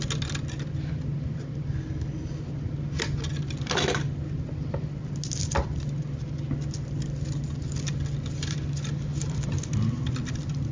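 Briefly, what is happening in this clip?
Small clicks, snips and rustles of nonmetallic (Romex) electrical cable being stripped by hand with an electrical knife and diagonal cutters, with the wires and tools tapping the metal electrical boxes.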